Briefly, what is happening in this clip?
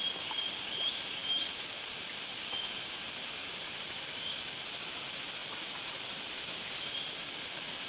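Steady, high-pitched chorus of insects.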